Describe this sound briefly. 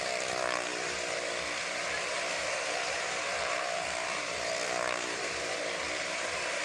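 Motorcycle engine running hard as it circles the wall of a well-of-death drum, its pitch rising and falling over and over above a steady, dense din.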